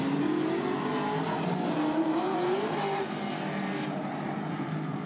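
Race car engine revving hard, its pitch climbing and dropping several times, over tyre squeal.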